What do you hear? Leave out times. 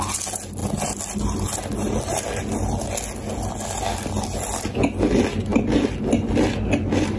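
Close-miked chewing of Lay's potato chips: a dense, irregular run of crisp crunches and crackles, louder in stretches.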